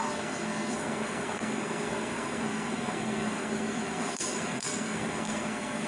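Steady low machine hum, with a few sharp clicks on top; two of the clicks come close together about halfway through.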